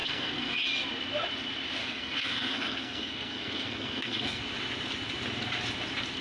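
A few sharp taps and rustles of a hand and a kitten moving on a plastic table cover, the loudest about three and a half seconds in, over a steady background rumble and a faint steady high whine.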